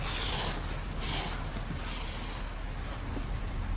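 Soft rustle of thick milk-cotton yarn drawn through knitted fabric with a yarn needle while sewing a seam, two brief faint swishes in the first second and a half.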